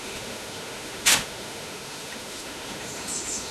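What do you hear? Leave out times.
Crisp shrimp tempura crackling and rustling as it is handled and set onto rice in a wooden bento box. It comes in short bursts, with two longer crunchy stretches. Small birds chirp faintly in the background.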